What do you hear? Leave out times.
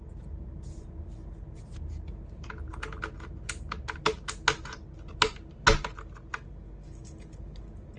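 Sharp plastic clicks and clatter of computer keyboard keys, in irregular scattered groups with pauses between.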